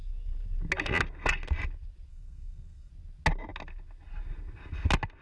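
Wind blowing over an action-camera microphone in a low steady rumble, with several sudden bursts of rustling and flapping.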